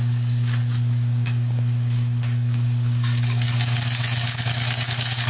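Sewing machine stitching through pieced quilt fabric: it starts about halfway through and grows louder, a rapid, even run of stitches over a steady low hum. A few light clicks come before it starts.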